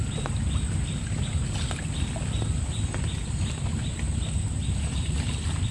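Steady low outdoor rumble with a faint, high pulsing animal call repeating about four times a second. A few light clicks and splashes come as a collapsible box-trap net is hauled through shallow muddy water.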